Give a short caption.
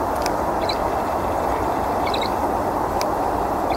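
Great grey shrike singing: a loose, spaced-out string of short high notes.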